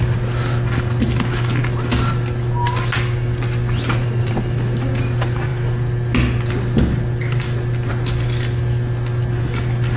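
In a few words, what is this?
poker chips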